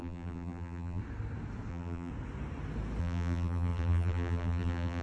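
Low rumble of road traffic, swelling about halfway through as a vehicle goes by.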